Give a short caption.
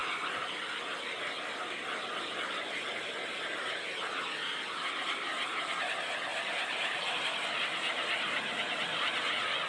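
Propane shrink-wrap heat gun blowing with a steady roaring rush, shrinking plastic wrap.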